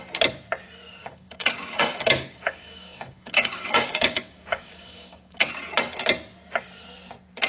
Rue Bernard Chochoy, Esquerdes, France - Esquerdes - Maison du Papier
Esquerdes (Pas-de-Calais)
Maison du papier
La presse manuelle
Hauts-de-France, France métropolitaine, France, 28 March 2022